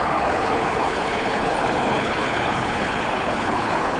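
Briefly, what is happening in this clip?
Twin-engine jet airliners taxiing at idle thrust, a steady whooshing engine rumble.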